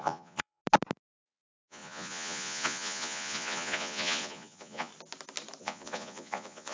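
Vinegar and bicarb reacting in a plastic bottle stoppered with plasticine. After clicks as the stopper is pressed on, the gas pressure drives a jet of liquid out through the hole in the plasticine with a steady spraying hiss from about one and a half seconds in, lasting about two and a half seconds, then fizzing with many small crackles.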